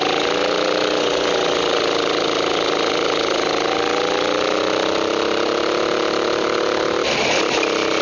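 Racing go-kart engine running under throttle, its pitch rising and falling as the kart goes through corners. About seven seconds in, a brief harsh hiss rises above the engine.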